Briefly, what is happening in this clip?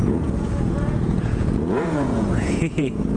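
Yamaha FZ6 600cc inline-four engine with an aftermarket SP Engineering dual carbon exhaust, running steadily at low road speed, heard from the rider's position.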